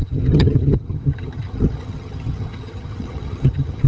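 Wind rumbling on a handheld camera's microphone, with heavy thumps of the camera being handled, most of them in the first second, and a short sharp click about half a second in.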